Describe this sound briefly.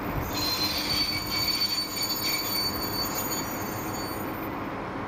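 Diesel locomotive hauling a freight train of tank wagons slowly past, with a steady low engine and rail rumble.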